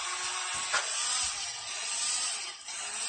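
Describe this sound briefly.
Electric stick blender running in a glass bowl of flan batter.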